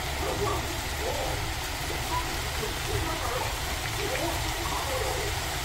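Squid and fish-cake stir-fry sizzling steadily in a pan.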